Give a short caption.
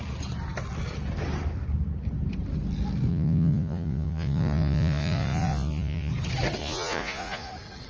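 Sur-Ron electric dirt bike riding on grass with its motor whine and tyre noise. It grows louder as the bike comes up to the camera and drops in pitch as it passes.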